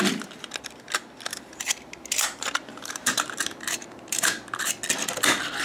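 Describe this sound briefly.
Plastic toy pieces being handled: irregular clicks, clacks and light rattles.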